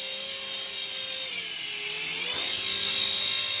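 Toy RC helicopter's electric motor and rotors running with a steady high whine; about midway the pitch sags for a second and then climbs back up.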